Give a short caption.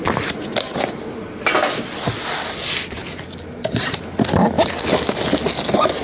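Plastic shrink wrap and sealed trading-card packs crinkling and tearing as a card box is unwrapped and handled. Scattered sharp clicks and knocks run through it.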